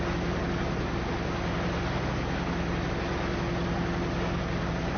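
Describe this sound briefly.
A boat's engine running steadily, a constant low drone with a steady hiss of noise over it.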